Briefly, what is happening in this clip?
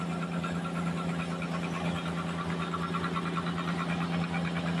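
Band sawmill running steadily, a constant low hum with no pauses or changes.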